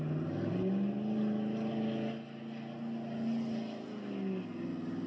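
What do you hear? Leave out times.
Street diesel pickup truck's engine running hard under load on a pull.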